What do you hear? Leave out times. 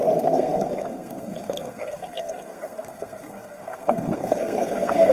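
Scuba diver breathing through a regulator, heard by an underwater camera.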